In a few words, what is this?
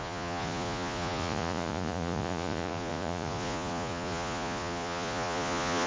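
wind noise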